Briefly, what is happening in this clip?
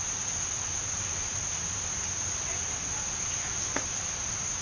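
A steady high-pitched whine, constant in pitch, with a faint low hum beneath and a few faint soft clicks.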